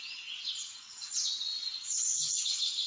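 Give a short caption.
Potato pieces deep-frying in hot oil.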